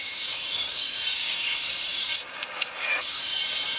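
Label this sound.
jigsaw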